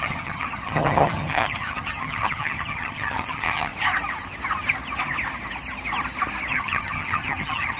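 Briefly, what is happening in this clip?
A large flock of month-old broiler chickens clucking together in a dense, steady chatter of many overlapping calls.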